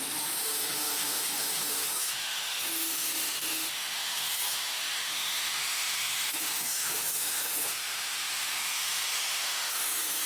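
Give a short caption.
Angle grinder grinding metal, a continuous harsh grinding whose motor pitch wavers as the disc is pressed on and eased off.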